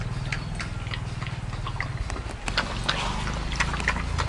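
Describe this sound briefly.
A dog eating soup from a metal bowl: wet lapping, licking and chewing, with many small irregular clicks and smacks.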